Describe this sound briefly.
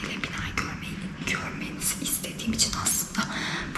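A young woman speaking quietly in Turkish, too softly for the words to come through clearly.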